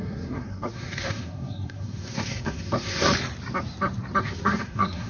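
Khaki Campbell ducks quacking: a few scattered quacks, then from about two seconds in a quick run of short, clipped quacks, several a second.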